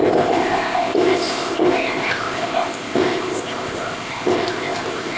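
People talking close by, with crowd chatter along a parade route.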